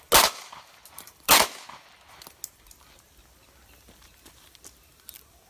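Three semi-automatic pistol shots, about a second apart, each with a short echo off the range, followed by a few faint clicks.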